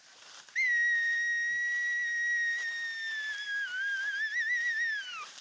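A person's long, loud whistle: one held note that starts about half a second in, stays level for about three seconds, then wavers and slides down before stopping.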